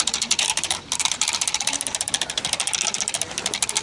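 Bamboo agitation stick shaken rapidly, giving a fast rattling clatter of about a dozen cracks a second, with a brief break about a second in.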